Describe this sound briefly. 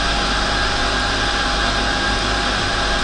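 Steady mechanical background hum and hiss with a few fixed whining tones.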